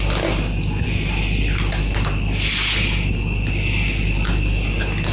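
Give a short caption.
Boston terrier puppy chewing and tugging at clothes in a plastic laundry basket: soft rustling of fabric and small scratchy clicks.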